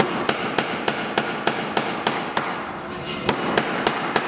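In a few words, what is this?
power hammer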